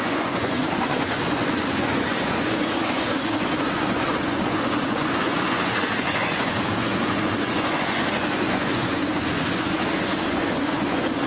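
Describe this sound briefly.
Double-stack intermodal container cars rolling past: a steady, loud rumble of steel wheels on rail with a constant droning hum underneath.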